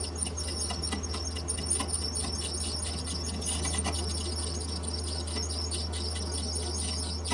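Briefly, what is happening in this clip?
Metal cutting on a lathe: the cutting tool squeals against the steel workpiece, a high-pitched squeal with a fast chatter.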